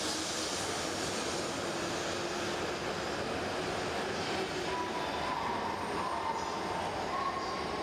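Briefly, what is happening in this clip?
Tohoku Shinkansen Hayabusa train pulling out of the station and accelerating past the platform: a steady rush of wheel and running noise.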